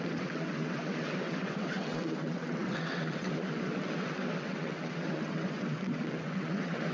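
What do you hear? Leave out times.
Steady hum of a fishing boat's engine under wind and water noise.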